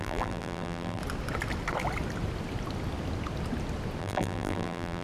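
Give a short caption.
Fishing tackle and rods being handled in a small boat.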